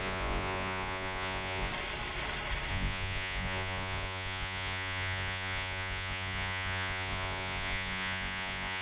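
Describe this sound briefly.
Arcair cutting torch burning into a railroad tie: a steady, loud hiss from the gas jet and arc.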